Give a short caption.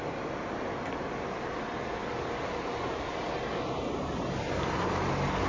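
London Midland electric multiple-unit train running past.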